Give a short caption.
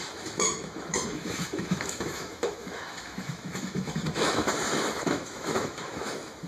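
A corgi puppy's claws clicking and pattering on a hardwood floor as it scampers after a toy, with a few sharp knocks.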